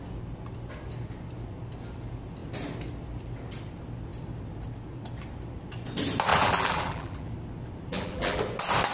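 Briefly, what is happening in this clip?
Metal clutch plates of a Kawasaki Z1000 being pried and slid out of the clutch basket with a hooked pick: light clicks.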